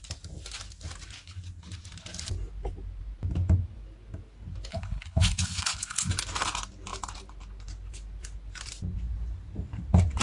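A kitchen knife slicing through a slab of milk powder barfi. Faint, irregular scrapes, with the blade rustling and crinkling the butter paper underneath at each cut.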